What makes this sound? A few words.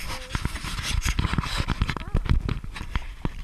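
camera handling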